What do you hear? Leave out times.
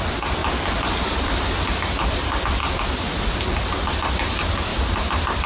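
Small bird pecking at seed on a hanging feeder.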